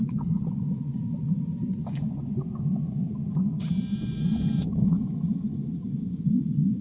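Fire burning under a metal tray of cashew nuts roasting in their shells: a steady low rumble. About three and a half seconds in, a high pitched call lasting about a second sounds over it.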